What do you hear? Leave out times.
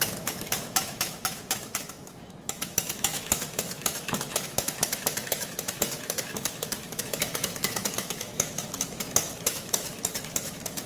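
A wire balloon whisk beaten fast against the sides of a bowl, a rapid run of light clicks and scrapes with a couple of short breaks. It is beating homemade mayonnaise without stopping, to keep the egg and olive-oil emulsion from breaking.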